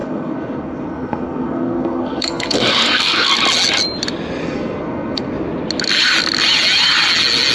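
Fishing reel giving line to a large fish, a loud buzz that comes in about two and a half seconds in, stops after a second and a half, then starts again about six seconds in and keeps going.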